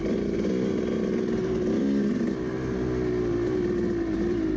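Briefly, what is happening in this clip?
KTM dirt bike engine under way, its pitch rising and falling constantly with throttle and gear changes.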